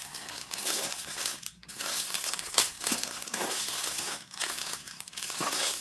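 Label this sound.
plastic wrap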